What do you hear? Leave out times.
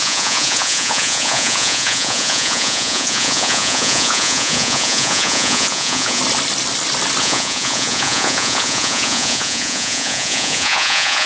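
A whole giant gourami deep-frying in hot oil in an aluminium wok: a steady sizzling, bubbling hiss.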